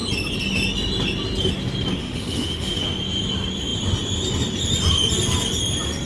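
Indian Railways LHB passenger coaches rolling slowly along a platform, their wheels giving a steady high-pitched squeal over a low rumble of the bogies.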